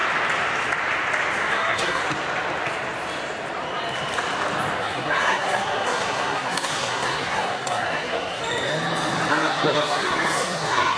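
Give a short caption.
Badminton play on a wooden hall floor: brief high squeaks of shoes on the court and sharp racket strikes on the shuttlecock, over steady chatter of people echoing in a large sports hall.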